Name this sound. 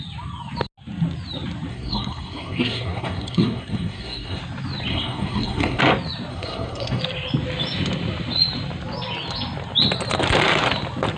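shellfish in pot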